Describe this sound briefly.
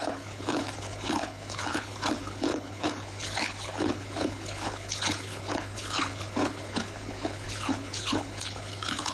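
Sticks of hard clear ice being bitten and crunched in the mouth.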